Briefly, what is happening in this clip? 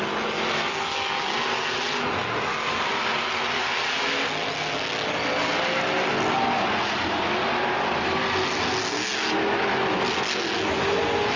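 Several monster trucks' engines running and revving at once, a loud continuous din with engine pitches wandering up and down.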